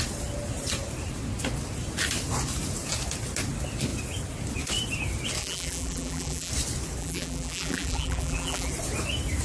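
Dry barley being picked by hand: about a dozen short, crisp snaps at irregular intervals as the ears and stalks are broken off. Faint bird chirps in the background.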